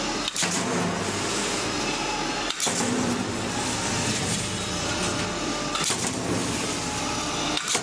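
Steady running noise of an automated machine's rotating tool head finishing the seam between a stainless steel sink bowl and its worktop. The noise is broken by a few brief dropouts.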